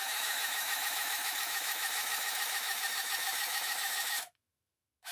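Handy Stitch handheld sewing machine running, stitching through heavyweight cardstock: a steady, rapid mechanical run for about four and a half seconds, then a brief second run near the end.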